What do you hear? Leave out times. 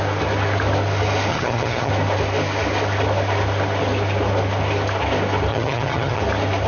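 Predom Polar Westa-85 front-loading washing machine with its drum turning fast under the motor: a steady motor hum with the rush of wet laundry inside the drum.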